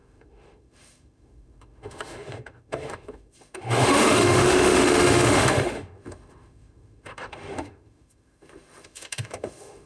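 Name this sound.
sewing machine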